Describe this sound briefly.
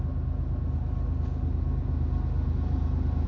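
CN diesel freight train approaching and passing: a steady low locomotive engine drone that grows louder.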